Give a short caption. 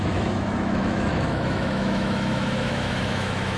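Rail work train rolling past: a low steady engine drone.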